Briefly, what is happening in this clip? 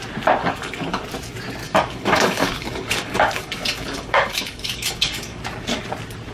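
Plastic Play-Doh tubs and toy packaging being handled and opened: scattered light clicks and clacks.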